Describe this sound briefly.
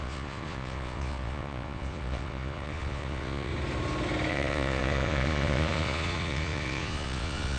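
Handheld electric rotary polisher running.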